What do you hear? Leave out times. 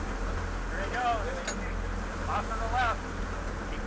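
Sportfishing boat's engines running under way, a steady deep rumble under the rush of the wake and wind, with voices calling out a few times.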